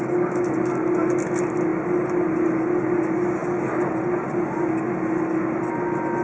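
Airliner cabin noise in an Airbus A330 taxiing with its engines at idle: a steady rush with one constant droning tone.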